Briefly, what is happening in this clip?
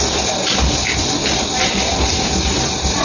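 Metal spoon scooping and scraping the flesh of a half watermelon.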